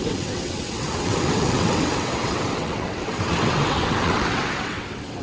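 Sea waves washing onto a pebble beach, the surf swelling and easing every couple of seconds.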